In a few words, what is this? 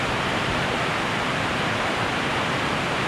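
running water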